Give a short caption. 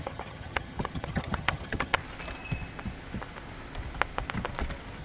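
Typing on a computer keyboard: irregular runs of key clicks.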